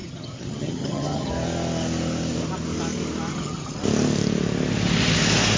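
Road traffic passing close by: a vehicle engine runs steadily, then it gets suddenly louder about four seconds in as a vehicle goes past.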